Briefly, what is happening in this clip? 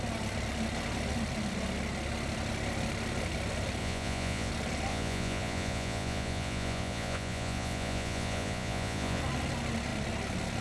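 Tracked armoured vehicle's engine idling steadily, a low even hum.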